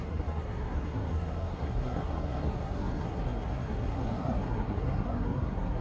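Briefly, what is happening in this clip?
City street traffic heard from a bicycle: a constant low rumble and hiss of passing vehicles.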